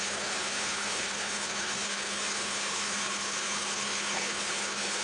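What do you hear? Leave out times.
Robot vacuum cleaner running: a faint, steady hum with an even hiss over it.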